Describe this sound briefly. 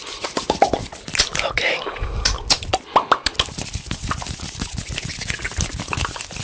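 Fast, aggressive ASMR hand and mouth sounds made right at a foam-covered handheld recorder: rapid clicks, pops and whispery mouth noises mixed with hand rubbing and fluttering.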